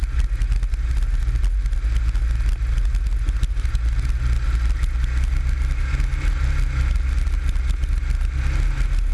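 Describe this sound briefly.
PGO 500i off-road buggy's engine running steadily as the buggy climbs a snowy dirt trail, a heavy low rumble heard from on board the buggy.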